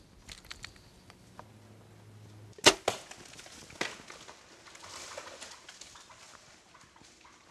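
Compound bow shot: a single sharp crack as the string is released, about three seconds in, followed about a second later by a softer knock.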